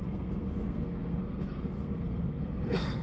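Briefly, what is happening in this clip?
Cabin noise of an airliner moving on the ground before take-off.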